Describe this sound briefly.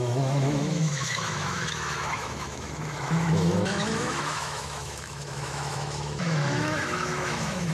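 BMW-bodied stunt car spinning in 360° donuts: its engine revs up and falls back several times while the rear tyres squeal and skid on the asphalt.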